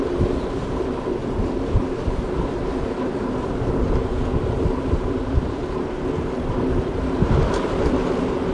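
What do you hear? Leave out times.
Wind rumbling on the microphone of a handlebar-mounted action camera while riding a bicycle, mixed with rolling road noise and a faint steady hum.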